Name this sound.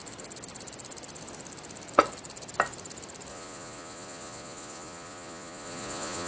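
ambience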